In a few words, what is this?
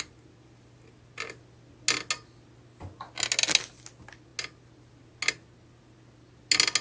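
clicks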